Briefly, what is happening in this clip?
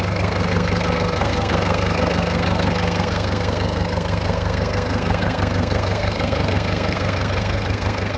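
Massey Ferguson 25 tractor engine idling steadily.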